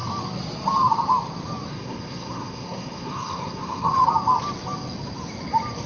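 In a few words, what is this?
animal calls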